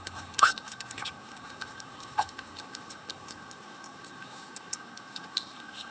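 Close-up biting and chewing of an air-fried financier with a crisp crust: a string of small, crackly crunches, with two short squeaky mouth noises about a half and two seconds in.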